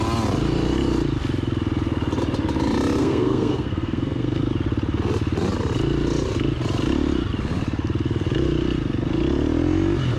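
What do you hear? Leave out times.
Off-road motorcycle engine running under load, its pitch rising and falling as the throttle is worked.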